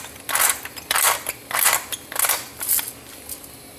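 Pepper mill grinding black pepper over a pan of sauce: about six short grinds, evenly spaced a little over half a second apart.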